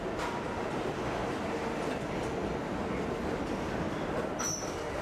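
Pullman Standard R46 subway train running along an underground station platform: a steady loud rumble of wheels on rail, with a brief high wheel squeal about four and a half seconds in.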